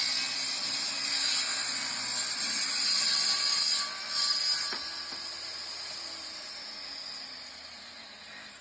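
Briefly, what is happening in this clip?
A couple of knocks.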